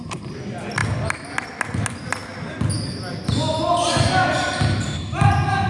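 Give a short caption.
Basketball game sounds in a large, echoing gym: a ball bouncing on the hardwood floor amid shouting voices.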